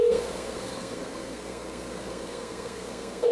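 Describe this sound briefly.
Telephone ringback tone through a cordless phone handset.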